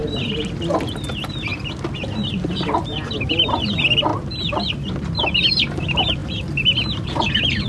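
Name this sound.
duckling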